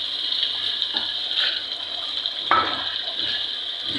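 Thick onion-tomato masala sizzling steadily in a steel kadai as whole small eggplants are added, with a couple of soft knocks along the way.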